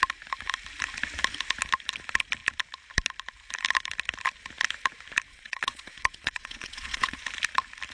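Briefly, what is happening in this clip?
Heavy tropical rain: a steady hiss of rainfall and runoff splashing into buckets.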